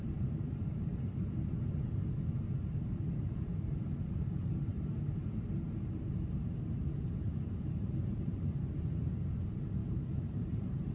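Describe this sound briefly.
Steady low rumble inside the cabin of a Boeing 777-200ER on approach to land, from its Rolls-Royce Trent 892 engines and the airflow over the wing, with faint steady tones above it.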